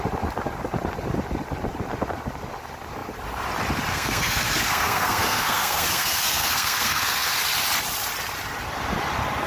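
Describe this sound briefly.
Jeep driving on a snowy, slushy dirt track, heard from outside the vehicle: wind buffets the microphone while the tyres hiss through wet snow and slush.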